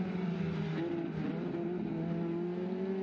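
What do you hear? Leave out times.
Racing car engines running hard, several at once, their pitch rising and falling as the cars brake, change gear and accelerate through the corners.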